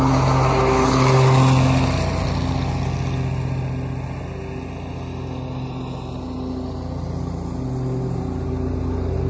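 Grasshopper riding mower's engine running at full throttle with the deck blades spinning as it mulches dry leaves, with a rush of leaves blown out of the deck. It passes close by about half a second in, then fades as it moves away and grows a little louder again near the end.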